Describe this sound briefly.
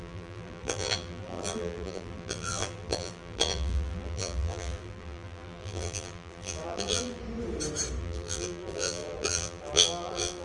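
Metal spatula and slotted spoon scraping and tapping against a steel kadhai and steel bowl as cooked vegetable is scooped out: irregular clinks and scrapes.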